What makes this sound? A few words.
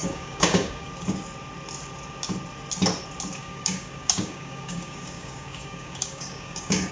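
whisk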